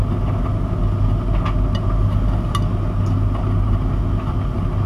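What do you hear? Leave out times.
Miele W 5873 WPS front-loading washing machine in its wash phase, the drum turning a load of dark laundry through water, with a steady low hum from the machine and the Siemens iQ500 heat pump dryer running alongside.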